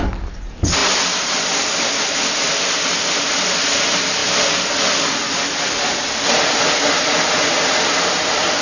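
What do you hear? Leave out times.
Garden hose spray nozzle spraying water onto a silkscreen in a metal washout booth, washing out the unexposed photo emulsion to reveal the design.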